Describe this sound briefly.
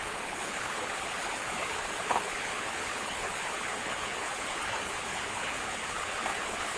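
Steady rush of a forest stream running.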